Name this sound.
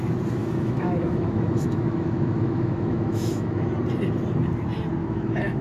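car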